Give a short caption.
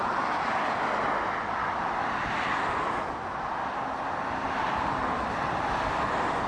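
Steady road traffic as lorries and cars pass one after another, their tyre and engine noise swelling and fading with each vehicle.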